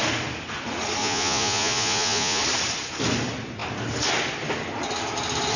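Automatic chain link fence machine running while it weaves wire mesh. It makes a steady mechanical hum broken by hissing swishes that come and go every second or so.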